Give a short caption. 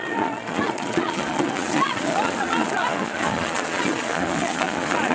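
Many voices shouting over one another, with boots tramping and shuffling on gravel as a line of riot-shield troops advances.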